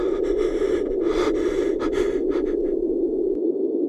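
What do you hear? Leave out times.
A man struggling for breath.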